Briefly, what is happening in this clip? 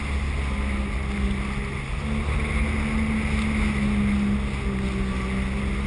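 Sea-Doo personal watercraft engine running steadily under way, its pitch holding nearly constant, over a rush of wind and water.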